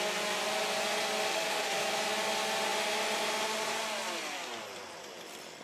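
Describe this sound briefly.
A 40cc two-stroke chainsaw engine runs at full throttle with a steady high pitch while its top speed is read with a tachometer.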